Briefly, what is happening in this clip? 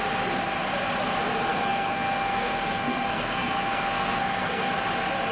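Fire engine running steadily, a constant engine hum with a steady whine through it.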